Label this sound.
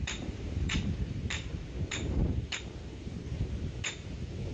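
hammer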